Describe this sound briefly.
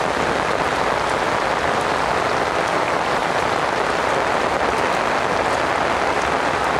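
Heavy rain pouring steadily, a dense even hiss of a tropical downpour with no let-up.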